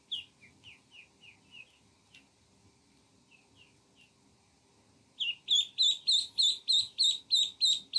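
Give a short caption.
Duckling peeps: scattered short, high, slightly falling peeps.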